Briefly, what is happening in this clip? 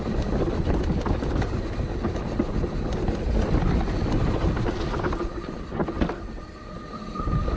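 Hardtail mountain bike rattling and clattering down a rough dirt trail: chain slap, frame and tyre knocks over roots and ruts, and wind rushing past the mic.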